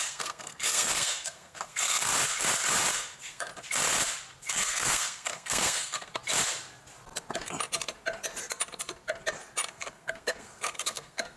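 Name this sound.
impact driver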